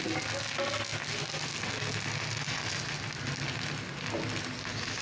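Rice-flour and semolina uthappa batter sizzling in an oiled pan on the heat: a steady, quiet crackling hiss.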